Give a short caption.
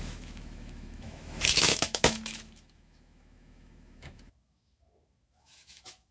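A car tyre rolling over and crushing small objects on concrete: about five separate passages of cracking and crunching.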